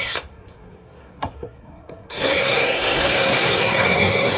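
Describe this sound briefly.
Cordless drill boring a 13/32-inch bit through a wooden roof rafter.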